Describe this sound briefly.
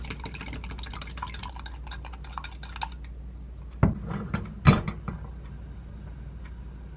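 Kitchen food-prep sounds.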